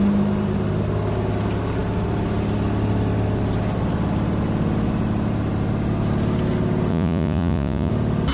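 Engine of a Philippine outrigger boat (bangka) running at a steady pitch, a constant drone heard from on board. It starts suddenly just after the beginning, and the sound changes near the end.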